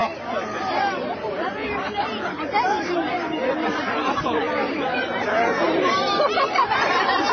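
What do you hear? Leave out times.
A crowd of people talking over one another in steady, overlapping chatter, with no single voice standing out.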